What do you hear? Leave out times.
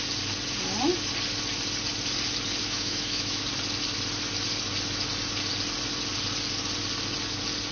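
Chicken pieces sizzling steadily in olive oil in a frying pan as they brown, with a couple of light clicks of a fork against the pan. A steady hum from a running fan oven and washing machine lies underneath.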